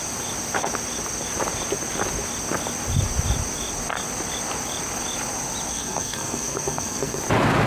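Insects singing: a steady high-pitched drone with a second insect chirping about five times every two seconds, and a few sharp taps. Near the end the sound cuts to a much louder, even rushing noise.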